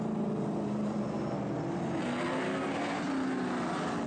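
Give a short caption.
A field of short-track race trucks running at racing speed, several engines at once rising and falling in pitch as the trucks pass and accelerate through the turns.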